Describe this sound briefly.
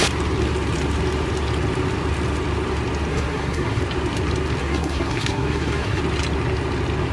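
Pasta sizzling in a frying pan on the stove as it is tossed and stirred with a wooden spatula, over a steady low mechanical hum.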